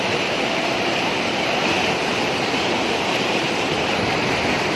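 Muddy floodwater rushing steadily over a breach in an earthen road embankment, a continuous loud wash of water.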